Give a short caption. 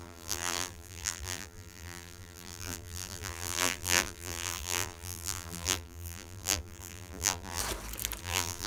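Hands kneading and pressing a foam-bead slime: sticky crackling and popping in clusters.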